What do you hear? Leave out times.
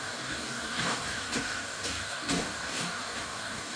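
Ground chana, moong and mash dal roasting in ghee in a non-stick frying pan with a faint steady sizzle.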